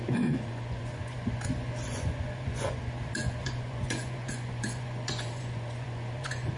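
A metal fork clinking and scraping on a ceramic plate of noodles in scattered short clicks, over a steady low hum. A brief louder low sound comes about a third of a second in.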